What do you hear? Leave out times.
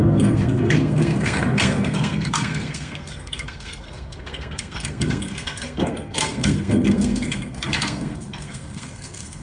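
Scattered light knocks and clicks over a low, muffled rumble.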